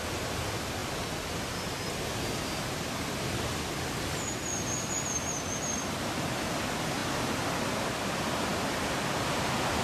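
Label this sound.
river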